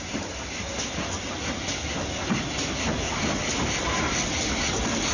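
GWR 2800 class 2-8-0 steam locomotive 2857 running slowly into a station with its train: a steady rumble and hiss, with a run of sharp clicks from the wheels over the rail joints, getting slightly louder as it comes closer.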